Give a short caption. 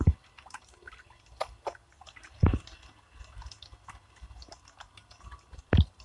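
Fish taking floating pieces of bread at the water surface, with irregular smacking and slurping pops from their mouths. Several louder smacks stand out among many small ones.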